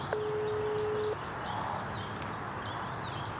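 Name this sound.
phone ringback tone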